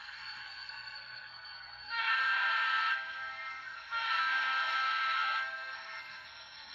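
HO-scale model diesel locomotive's sound decoder playing a steady engine sound, then two diesel horn blasts about a second and a half long each, a second apart, as the locomotive moves off. A soft knock follows near the end.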